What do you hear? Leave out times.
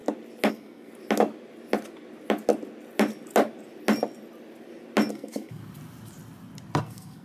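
A knife slicing through blocks of cold butter and knocking down onto a plastic cutting board.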